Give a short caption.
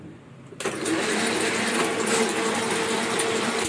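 Hamada 600 offset printing press running.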